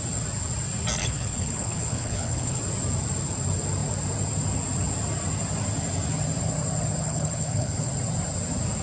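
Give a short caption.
Steady outdoor background: a continuous high-pitched insect drone over a low, even rumble.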